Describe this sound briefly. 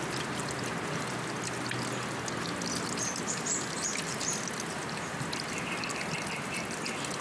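Thin stream of water trickling and dribbling steadily.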